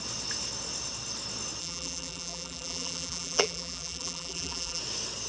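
A steady, high-pitched, finely pulsing trill of insects, with a single sharp click about three and a half seconds in.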